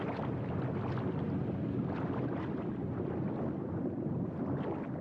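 Steady rushing and rumbling of water heard underwater.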